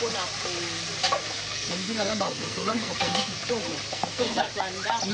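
A woman's voice talking, over a steady hiss and a low hum.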